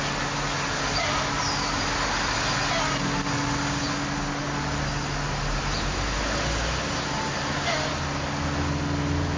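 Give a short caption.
Outdoor background noise: a steady low hum under an even hiss.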